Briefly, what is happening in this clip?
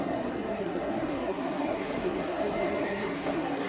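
Airbus A319 airliner on final approach, its twin CFM56 turbofans giving a steady jet rumble with a faint whine, growing slightly louder as it nears.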